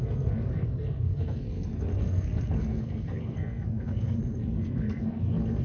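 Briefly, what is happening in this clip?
Class 425.95 electric multiple unit running along the track, heard from inside the driver's cab.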